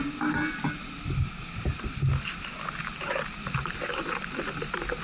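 A sharp knock, then a second knock with a brief ring, followed by light scattered knocks and clatter of hard objects being handled.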